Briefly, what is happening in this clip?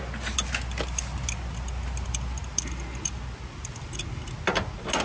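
Metal hand tool clicking and clinking against the brass service-valve and flare-nut fittings of a ductless mini-split's outdoor unit as the line-set connections are tightened. The clicks are irregular.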